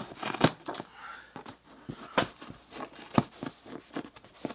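Scissors cutting plastic packing straps on a cardboard box: several sharp snaps, with light rustling of cardboard and plastic in between.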